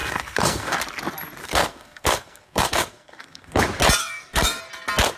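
Pistol shots fired in quick strings during a practical shooting stage: about ten sharp reports at uneven spacing, some followed by a metallic ring from hits on steel targets.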